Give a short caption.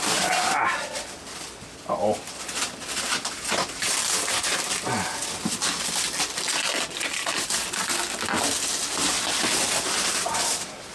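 Plastic stretch wrap being cut, torn and peeled off a boxed resin 3D printer, crackling and rustling in a quick run of short bursts.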